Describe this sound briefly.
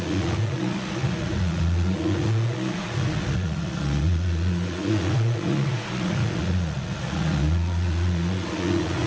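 Lexus IS300's 2JZ straight-six engine running and being revved repeatedly.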